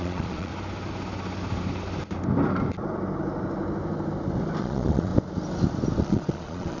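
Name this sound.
diesel engine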